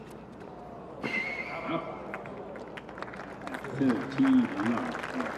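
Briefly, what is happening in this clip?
Tennis rally.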